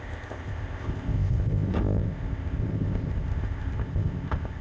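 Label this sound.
wind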